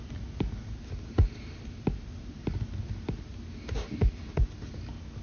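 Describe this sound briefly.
Stylus tapping and stroking on a tablet's glass screen: scattered, irregular soft clicks over a low steady hum.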